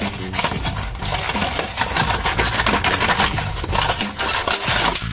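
A small cardboard box being torn open by hand: paper tearing and the cardboard flaps crackling and scraping in quick, irregular clicks.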